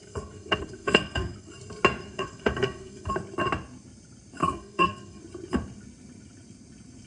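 Unglazed terracotta lid of a Moroccan clay pot being set down and turned on the pot's clay rim: a string of hard ceramic clinks and knocks with a short ring, pausing briefly about four seconds in and stopping about six seconds in.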